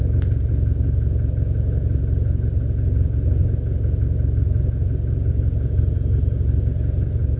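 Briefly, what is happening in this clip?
Toyota Hilux 1GD 2.8-litre four-cylinder turbodiesel idling with a steady low rumble, with a few faint clicks over it.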